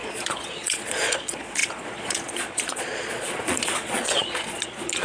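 A person chewing food, with irregular sharp mouth clicks and smacks.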